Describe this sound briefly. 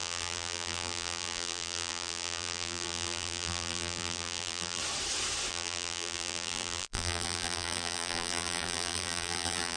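Heavy rain pouring down steadily onto trees and foliage, a dense hiss of a downpour.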